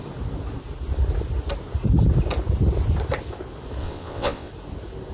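Lower leaves being snapped off a kalanchoe cutting's fleshy stem by hand: a few faint, sharp clicks over a low rumble of handling, which swells about halfway through.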